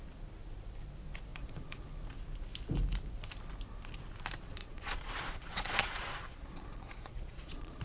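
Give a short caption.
Construction tape being pulled off the roll and wrapped around beaded wire branches: quiet scattered clicks and rustles of handling.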